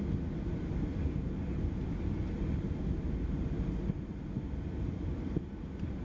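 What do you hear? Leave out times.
Inside the cabin of a Boeing 737-700 taxiing: its CFM56 engines run at taxi power, with tyres rolling on concrete, making a steady low rumble. A few short clicks and knocks sound through it.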